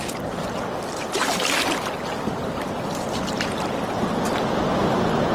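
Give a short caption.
Dugout canoe being paddled across a river: paddle strokes splashing at irregular intervals over a steady rush of water and wind.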